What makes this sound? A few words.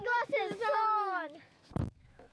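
singing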